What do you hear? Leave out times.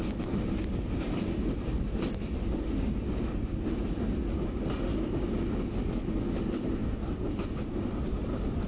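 Passenger train running at speed, heard from aboard: a steady, loud low rumble of the carriage with irregular sharp clicks of the wheels over the rail joints.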